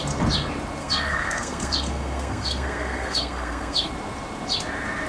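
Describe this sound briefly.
House sparrows chirping.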